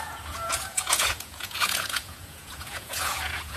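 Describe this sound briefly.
Outer leaves being torn and snapped off a head of cabbage, a run of crisp crackling rips.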